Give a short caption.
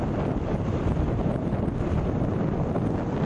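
Loud, steady wind buffeting the microphone as an electric bike rides along at speed.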